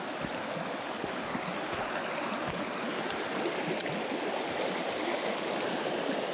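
River rapids rushing steadily, getting slightly louder, with a few faint clicks and knocks now and then.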